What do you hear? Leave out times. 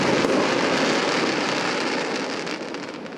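Aerial fireworks shells bursting.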